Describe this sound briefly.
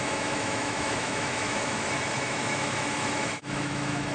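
Snow-clearing rail vehicle running, a steady machine drone with a rushing noise as it throws snow off the tracks.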